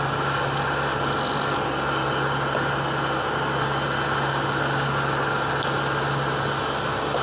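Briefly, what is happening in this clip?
Small grinding wheel's motor running steadily with a low hum while an end mill is passed along it on an air-bearing fixture, with a few faint ticks.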